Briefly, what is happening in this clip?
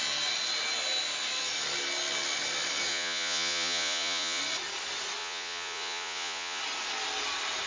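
Saw cutting through steel box section: a steady rasping cut.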